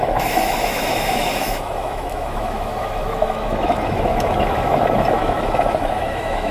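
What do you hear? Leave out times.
Scuba regulator exhalations heard underwater.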